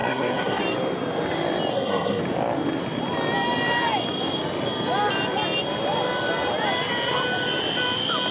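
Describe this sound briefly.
Many motorcycles and scooters running in a dense crowd, with horns tooting again and again over a continuous din of voices.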